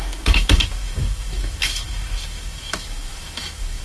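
Hands handling lumps of soft clay on a work table: two quick knocks about half a second in, then a few fainter scattered ticks over a low steady hum.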